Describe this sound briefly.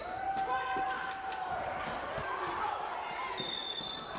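A basketball dribbled on a hardwood gym floor during a youth game, with a few sharp high sneaker squeaks and players and spectators shouting, all echoing in a large gym.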